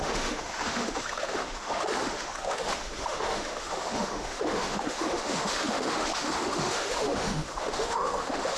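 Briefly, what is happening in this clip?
Someone wading through a shallow stream.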